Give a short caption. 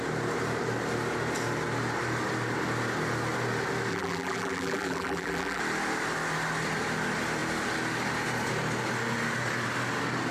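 Automatic wall plastering machine running as it renders a wall, its motor and drive humming steadily with a grinding scrape of plaster.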